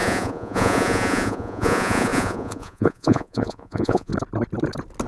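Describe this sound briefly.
Drill press running with a large Forstner bit, plunged again and again into a board to clear waste down to the depth stop.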